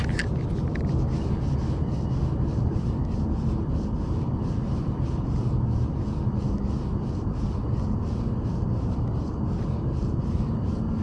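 Wind rumbling steadily on an action-camera microphone, with a faint, fast, even ticking running through it.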